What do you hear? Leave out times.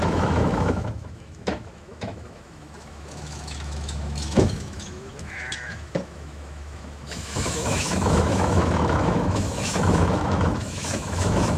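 Willamette 6x10 steam donkey engine working its winch in spells.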